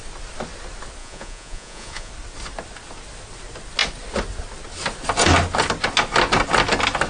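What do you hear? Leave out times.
Irregular clicks, taps and rustles of electrical cable being handled and pushed into a metal breaker panel.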